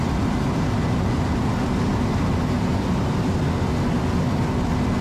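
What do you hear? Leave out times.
Large harvest machinery running steadily: a constant, loud engine-and-machine drone with several steady whining tones and no change in pace.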